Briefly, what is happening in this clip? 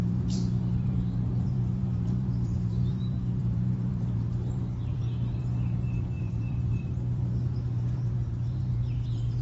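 A steady low hum made of several held pitches, with faint scattered bird chirps.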